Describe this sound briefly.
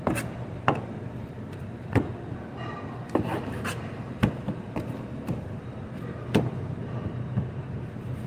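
Large knife cutting raw beef on a plastic cutting board.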